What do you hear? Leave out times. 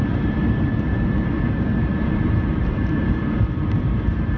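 Airbus A320's IAE V2500 jet engines heard from inside the cabin over the wing as the airliner taxis.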